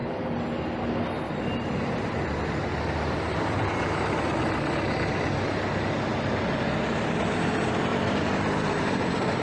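Street traffic with a large motor vehicle's engine passing close, loudest about eight seconds in, over a steady wash of road noise.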